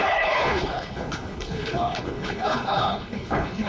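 Spectators' voices shouting in a reverberant hall, loud at first and fading after about half a second, with quieter voices and a few scattered dull thuds later on.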